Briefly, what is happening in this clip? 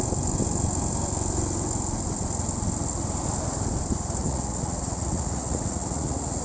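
Honda Win 100 motorcycle's single-cylinder four-stroke engine running steadily while being ridden, under a constant rush of road noise.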